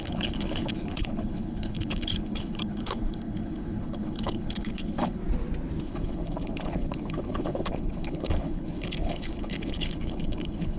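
Scattered light clicks and metal clinks of old three-way light switches and their wires being handled and pulled free of plastic electrical boxes.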